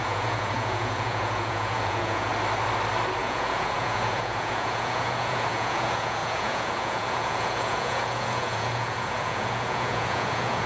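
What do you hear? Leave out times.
JR Hokkaido KiHa 183 series 5200-subseries diesel railcars idling steadily at the platform.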